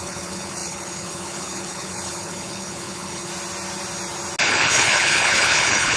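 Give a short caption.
A-10C Thunderbolt II's General Electric TF34 turbofan engines running at ground idle during an engines-running turn, a steady loud rushing noise with a steady whine.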